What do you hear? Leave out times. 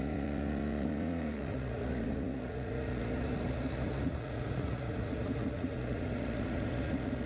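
Motorcycle engine accelerating.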